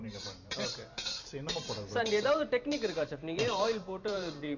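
A metal wok and cooking utensils clink and scrape several times, under a man talking.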